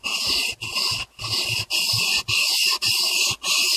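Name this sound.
sharpening stone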